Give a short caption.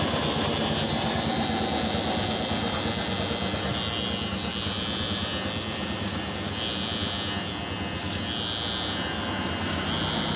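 Electric hair clippers buzzing steadily as they cut short hair along the side of the head.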